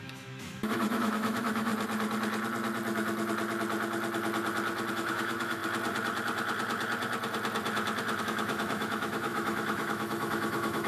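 Wabeco F1200 milling machine running a disc-type side milling cutter, cutting a slot into a metal workpiece in the upcut (conventional) direction. It is a steady machine whine with a fast pulsing that starts abruptly about a second in and stops abruptly near the end.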